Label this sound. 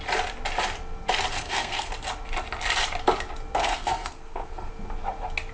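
parchment paper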